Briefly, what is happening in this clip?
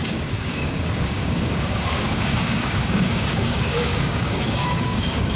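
Loaded coal train's cars rolling past: a steady rumble of steel wheels on rail, with a few brief wheel squeals.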